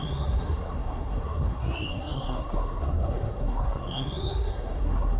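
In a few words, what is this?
bird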